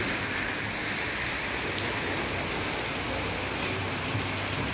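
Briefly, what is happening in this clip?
Heavy monsoon rain falling steadily.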